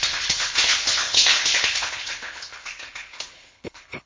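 A short burst of hand clapping, many quick irregular claps that die away over about three and a half seconds.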